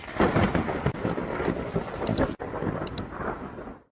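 A loud rumbling noise with a hiss over it, broken by a brief dropout about two and a half seconds in and cutting off abruptly at the end.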